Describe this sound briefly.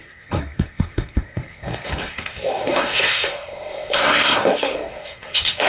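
Wooden chain-reaction toy pieces clattering and knocking together as a hand rummages through their box and lifts them out onto the floor.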